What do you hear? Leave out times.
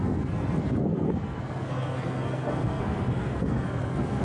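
Wind buffeting the microphone in uneven gusts, with a low steady hum underneath.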